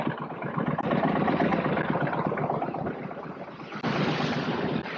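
Wind buffeting the microphone over the sea's rush, with a sudden shift in the noise about three and a half seconds in.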